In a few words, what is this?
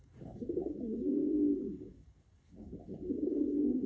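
pigeon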